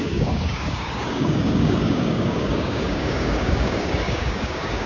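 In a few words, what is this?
ocean surf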